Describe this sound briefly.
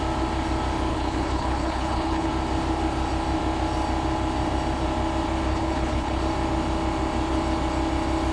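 An airbrush air compressor and a heater running together as a steady machine drone with several steady tones.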